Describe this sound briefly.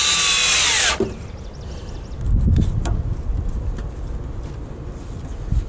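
Cordless drill-driver driving a screw to fasten the plastic wiring cover on a mini-split outdoor unit.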